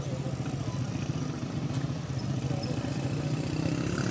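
Motorcycle engine running steadily close by, a low, fast pulsing, amid street traffic.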